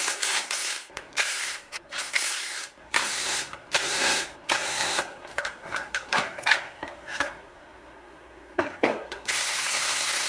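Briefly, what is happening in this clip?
Cordless impact driver hammering in bursts as it loosens bolts on a motorcycle's front wheel, brake caliper and fork, with the clicking of a hand ratchet in the many short bursts between.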